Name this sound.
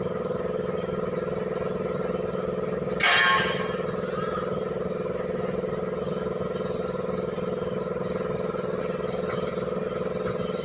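excavator engine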